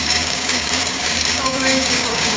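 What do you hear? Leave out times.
Old Singer treadle sewing machine, converted for Al Aire embroidery, running steadily as it stitches through fabric.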